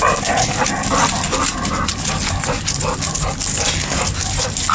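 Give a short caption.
Wirehaired vizsla puppies and adult dogs playing together: dogs panting, with scattered short clicks and scuffles of paws on paving stones and a few brief faint yips.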